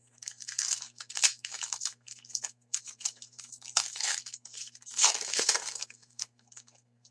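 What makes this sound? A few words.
foil wrapper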